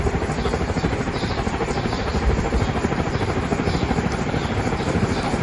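Winco Wattmaster ceiling fan running fast, a steady rough whirring with a rapid flutter from its motor bearings. The bearing is a bit rough and very noisy from gunk and dirt inside it, despite fresh oil that is meant to wear in.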